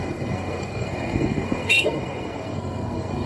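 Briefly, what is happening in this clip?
Hitachi ZX210F excavator's diesel engine running steadily under load.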